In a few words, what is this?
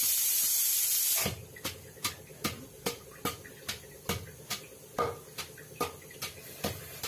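mortar and pestle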